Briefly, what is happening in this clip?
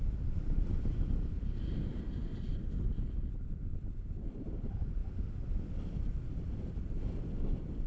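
Wind from the glider's airspeed rushing over the camera microphone in flight, a steady low rumble.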